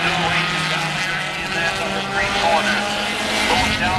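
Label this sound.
race car engine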